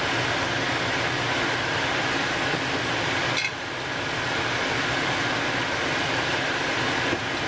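Steady, loud fan-like whooshing noise with a low hum. It dips briefly about three and a half seconds in.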